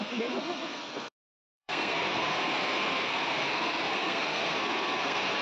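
Waterfall and stream water rushing over rock slabs, a steady noisy rush. About a second in it drops out to silence for half a second, then comes back louder and closer.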